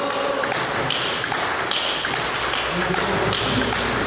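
Table tennis rally: the celluloid ball clicking off the rubber-faced paddles and bouncing on the table, a sharp tick about once a second.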